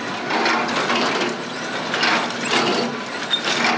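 Jean Tinguely's motorised scrap-metal kinetic sculptures running: wheels, gears and linkages clattering and ratcheting in uneven, repeated bursts.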